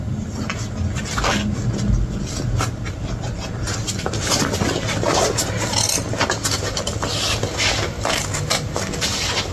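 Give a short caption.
Scissors cutting into the fabric of a Wellensteyn Schneezauber winter jacket.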